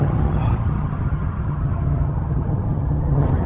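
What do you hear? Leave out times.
Airflow buffeting the camera microphone in paraglider flight: a loud, steady low rumble of wind noise.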